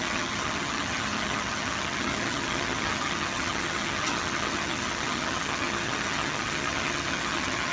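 Fire apparatus diesel engines and pumps running steadily, an even drone with a hiss over it.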